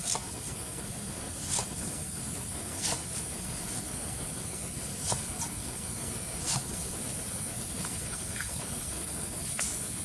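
A knife slicing fresh bamboo shoots into strips on a chopping board, with a sharp knock each time the blade hits the board. There are about seven strokes at uneven intervals, over a steady high hiss.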